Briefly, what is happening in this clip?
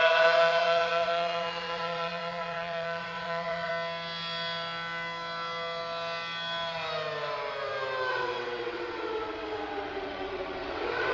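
ACA Allertor 125 rotating electromechanical siren with a 9/12-port chopper, sounding its two-tone chord in a slow wail, the attack signal.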